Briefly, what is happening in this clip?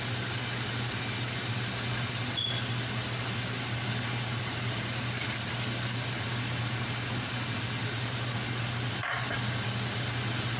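Oxtail stew simmering in a wide pan over a steady low hum and hiss.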